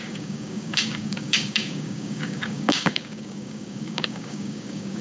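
Small glass nail polish bottles being handled: a string of sharp clicks and taps as bottles and fingernails knock together, the loudest about two and a half seconds in.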